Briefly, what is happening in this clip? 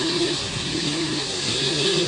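John Deere 7930 tractor's six-cylinder diesel engine working steadily under load as it pulls a six-furrow plough through the soil.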